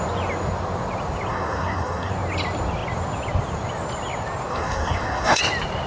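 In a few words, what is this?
golf club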